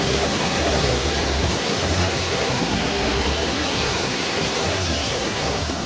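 Steady roar of ocean surf breaking on the beach: a continuous even hiss with a low rumble underneath.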